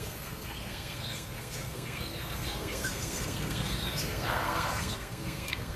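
Small birds chirping now and then over a steady low rumble, with a brief splash of water from the macaque moving in its tub a little after halfway through.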